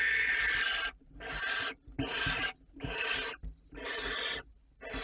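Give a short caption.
Barn owls hissing.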